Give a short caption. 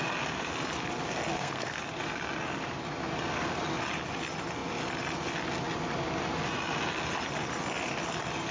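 Rotor hydraulic stump-grinder head boring down into a tree stump: the cutter chews and crackles through the wood with scattered clicks over the steady hum of the carrier machine's engine and hydraulics.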